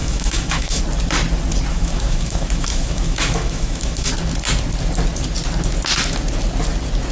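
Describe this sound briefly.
Wood fire crackling in a fireplace: irregular sharp snaps and pops over a steady low rumble.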